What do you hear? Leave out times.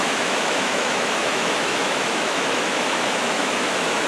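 Kravice waterfalls on the Trebižat river, many cascades pouring over tufa ledges into a pool: a steady, even rush of falling water.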